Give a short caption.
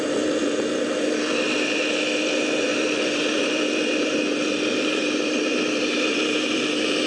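Vortex TORNADO 4-inch dredge running steadily, heard through the water: a constant engine-and-pump hum with a steady tone, over a rushing noise of water being drawn through the suction hose.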